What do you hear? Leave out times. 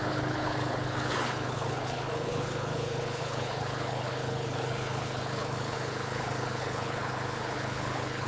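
John Deere JA65 walk-behind lawn mower's single-cylinder engine running steadily at a constant speed, having just been brought back to life after not starting.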